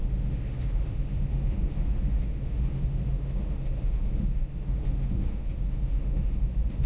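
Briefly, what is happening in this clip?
Steady low rumble of a car's engine and tyres heard inside the cabin on a wet highway, with a hiss of rain and road spray over it.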